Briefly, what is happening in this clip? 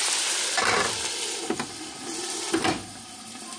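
Chicken gizzards frying in a pan with a steady sizzle.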